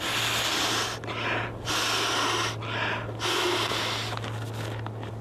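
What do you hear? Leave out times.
A person blowing by mouth into the valve of an inflatable sleeping pad to inflate it.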